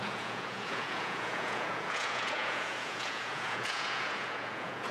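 Ice hockey play in an arena: a steady din of skates scraping the ice, with several sharp clacks of sticks and puck.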